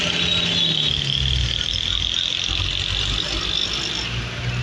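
Mazda T4100 mini truck's engine running as the truck drives along. Its note drops lower about a second in and picks up again near the end, with a steady high-pitched whine over it that fades out shortly before the end.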